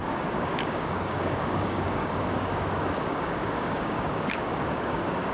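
Steady rush of flowing river water, with a few short sharp clicks near the start and one about four seconds in.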